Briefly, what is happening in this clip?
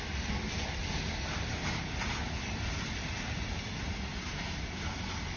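Freight train of flat wagons loaded with concrete-mixer drums passing.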